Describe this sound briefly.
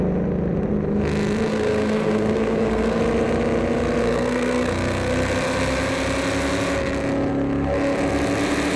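Carbureted Ford 351 Windsor small-block V8 in a BMW race car, heard from inside the cabin, pulling hard through the gears at racing speed.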